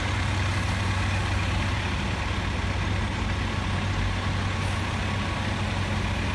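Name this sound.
dump truck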